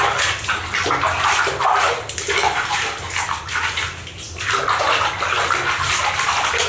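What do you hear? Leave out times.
Water splashing and sloshing in a plastic basin as a hand scoops and pours water over a baby monkey being washed, in uneven splashes with short lulls.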